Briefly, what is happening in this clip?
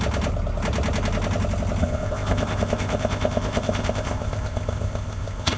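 Yanmar 2GMY two-cylinder marine diesel running steadily with a fast, even chop. It has the healthy direct-injection sound that shows good compression.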